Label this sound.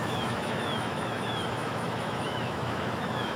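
outdoor ambience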